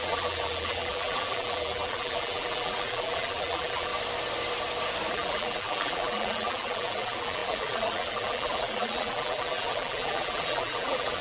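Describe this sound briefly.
4x6 horizontal metal-cutting bandsaw running steadily, its 18-teeth-per-inch blade sawing through a bundle of 11-gauge square steel tubing, with a steady hum under the hiss of the cut.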